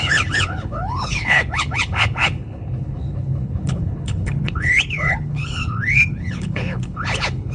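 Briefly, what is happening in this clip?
Ringneck parakeets chirping and squawking: quick rising and falling calls mixed with rapid sharp clicks, in three bursts with short lulls between them.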